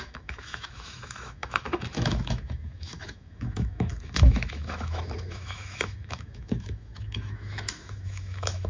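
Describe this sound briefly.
Clear plastic binder sleeves crinkling and rustling as photocards are slid into and out of their pockets.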